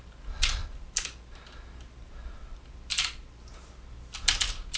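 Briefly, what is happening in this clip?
Computer keyboard typing: irregular keystrokes, some single taps and some quick runs of several keys.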